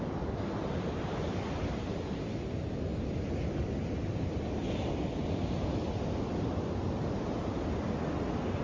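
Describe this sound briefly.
Ocean surf breaking and washing up a beach.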